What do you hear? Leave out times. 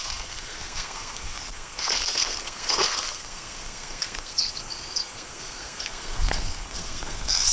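A hooked fish splashing and thrashing at the water's surface beside a small boat, in two main bursts of splashing with smaller splashes between.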